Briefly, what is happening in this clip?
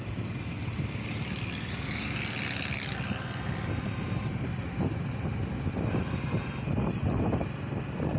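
Steady engine and road noise heard from a moving vehicle on a highway.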